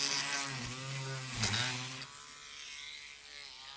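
Dremel rotary tool running with a steady whine as its bit drills a post hole into the layout scenery, with a loud scraping burst at the start and again about one and a half seconds in. The motor then winds down and fades out near the end.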